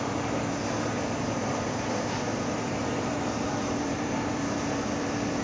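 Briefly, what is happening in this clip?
Steady machine hum of a refrigerated display cabinet running, with a constant low drone and an even hiss that do not change.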